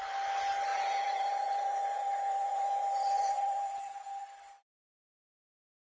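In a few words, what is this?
hair dryer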